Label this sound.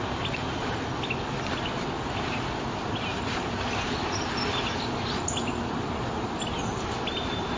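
outdoor ambience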